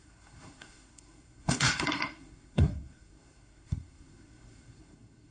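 Handling noise as the wrapped lolly is taken out of the plush teddy's mouth: a short crinkling rustle nearly two seconds in, then a sharp knock, the loudest sound, and a softer thump about a second later.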